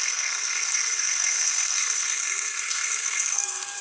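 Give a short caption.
Radio-controlled excavator's small electric motors whining steadily as it works its boom.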